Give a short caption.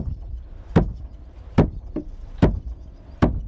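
Wooden plunge churn being worked by hand.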